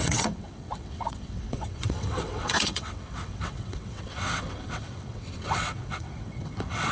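A steel barrel bolt on a wooden door is slid open with a few metallic clicks, and there is a sharp clack near three seconds in. Then come soft breathy hisses about every second and a half, typical of Muscovy ducks hissing at someone close to their nest.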